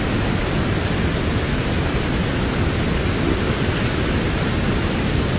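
An insect chirping in short, high, pulsing trills about once a second over a steady background hiss, with two brief sharp ticks, one about a second in and one near the end.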